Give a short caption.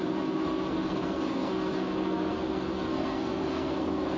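Swaraj 969 tractor running steadily on PTO, driving a four-row maize silage cutter.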